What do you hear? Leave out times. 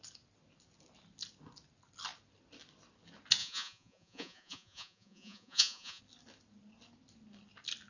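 Close-miked eating: a person chewing a mouthful of rice and fish eaten by hand, with scattered sharp crunches and mouth clicks.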